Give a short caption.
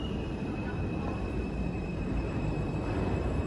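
Subway train running, heard from inside the car.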